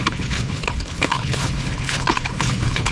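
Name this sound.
footsteps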